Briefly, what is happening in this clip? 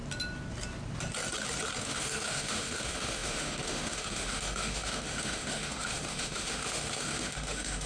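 Wire balloon whisk beating an egg into a thick batter in a glass bowl. A few slow scrapes.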